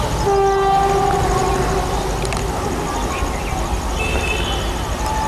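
Horn of an approaching WAG-5 electric locomotive sounding one blast of about a second, starting about half a second in, over a steady low rumble.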